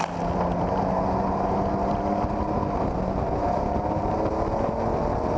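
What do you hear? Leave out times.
Dirt-track race car's engine at full race pace, heard from inside the cockpit, its pitch rising and falling again and again as the car laps the track.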